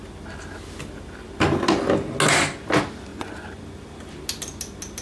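Kitchen utensils handled at a mixing bowl: a few clattering knocks about two seconds in, then a quick run of light clicks near the end.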